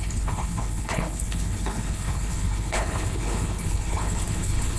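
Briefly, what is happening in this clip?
Breadcrumb-coated egg and potato kababs deep-frying in hot oil on low heat: a steady sizzling hiss. A few sharp clicks.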